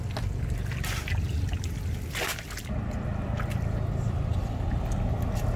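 Hands working in shallow muddy water: small squelches and trickles as the mud is felt through for fish, with one sharp smack about two and a half seconds in, over a steady low rumble.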